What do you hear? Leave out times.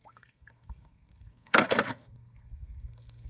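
Water splashing and dripping as a hand dips into and stirs a plastic tub of water.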